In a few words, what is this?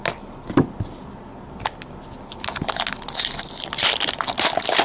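card pack wrapper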